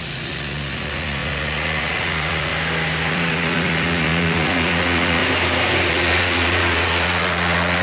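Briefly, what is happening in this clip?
Truck and bus engines and tyre noise growing steadily louder as a red cargo truck approaches and passes close by, with a bus following.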